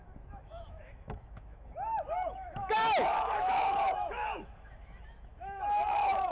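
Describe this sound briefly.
Several people shouting and cheering at once, overlapping wordless yells from a sideline during a football play. They come in two loud bursts.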